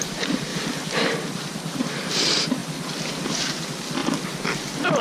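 A horse nosing into hay on the ground, sniffing, with faint rustling and small ticks. A short pitched vocal sound comes near the end.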